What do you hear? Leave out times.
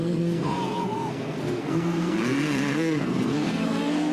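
Autocross buggy engines racing on a dirt track, revving up and falling back as the cars pass and slide through the corner.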